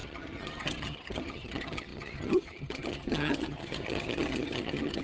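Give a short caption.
Mountain bike rattling down a rocky dirt trail: tyres crunching over dirt and stones, with a steady clatter of chain and frame over the bumps.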